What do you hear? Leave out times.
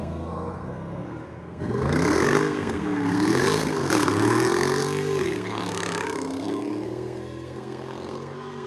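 Dodge Charger's engine revving hard while doing donuts, its tires spinning and smoking.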